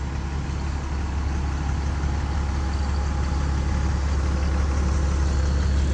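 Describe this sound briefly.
Engine of a double-decker tour bus idling at the curb, a steady low hum that grows louder as the back of the bus is passed, with city traffic in the background.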